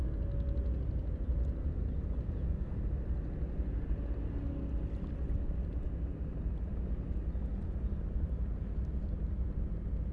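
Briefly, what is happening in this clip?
Steady low drone of a boat engine running without change.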